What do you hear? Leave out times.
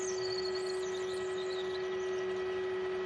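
Metal lathe running at speed with a steady whine while a twist drill in the tailstock chuck bores into a spinning aluminium bar.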